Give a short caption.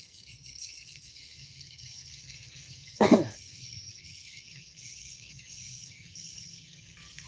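Swiftlet lure call played back for a sound test.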